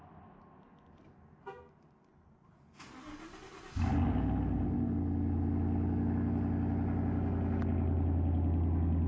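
Ford F-150's 5.0 Coyote V8, fitted with a Borla Atak single-in, dual-out exhaust, cold-starting. After a short tone about one and a half seconds in, the starter cranks for about a second, then the engine catches about three and a half seconds in and settles into a loud, steady idle.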